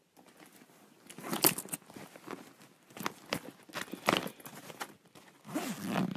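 Rustling and crinkling of bags and clothes being handled while packing a suitcase, in irregular bursts with a few louder rustles.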